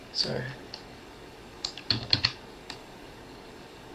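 A few short clicks at a computer as keys and mouse buttons are pressed, spread out with a quick cluster of three or four about two seconds in.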